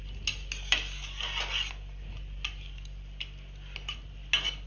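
A spatula stirring rice, potatoes and fish heads in a metal pan, with scattered scrapes and taps against the pan, the loudest about half a second in and near the end, over a steady low hum.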